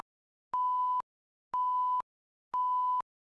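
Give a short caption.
Countdown leader beeps on a commercial's slate.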